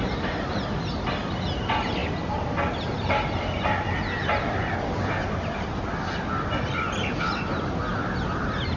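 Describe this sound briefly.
A chorus of birds calling and chirping, many short overlapping notes from several birds, over a steady low background hum.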